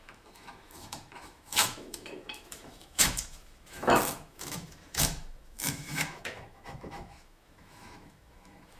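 Masking tape being peeled off the corners of a small wooden box, a run of short ripping and scraping strokes that are loudest in the middle, with a few quieter rubs either side.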